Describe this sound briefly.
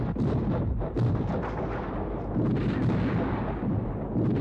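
Cannon bombardment: a rapid, unbroken barrage of booming blasts and explosions, one after another over a deep rumble, as shells strike a fort.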